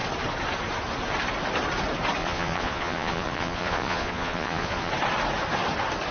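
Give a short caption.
Steady rainfall, with many separate sharp drop splashes heard through an even hiss.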